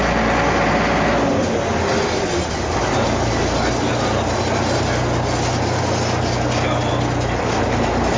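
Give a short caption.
A heavy engine running under a steady noise.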